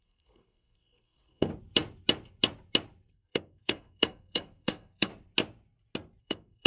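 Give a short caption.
Scattered knocks and clatter.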